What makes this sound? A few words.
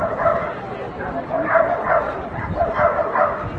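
dog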